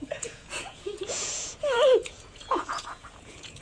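People eating sweets straight off plates with their mouths, hands behind their backs: irregular slurping, smacking and heavy breathing through the nose, with a short voiced grunt or hum about two seconds in.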